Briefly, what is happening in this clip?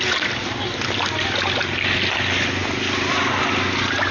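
Small splashes and squelches of hands groping in shallow muddy water.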